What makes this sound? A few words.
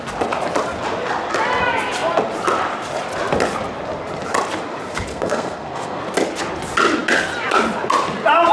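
pickleball paddle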